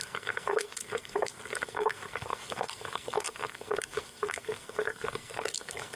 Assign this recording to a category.
Sound effects > Human sounds and actions